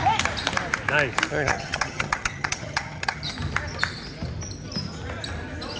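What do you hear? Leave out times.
A basketball being dribbled on a hardwood gym floor during play, a run of sharp bounces, with voices of players and onlookers in the background in the large gym.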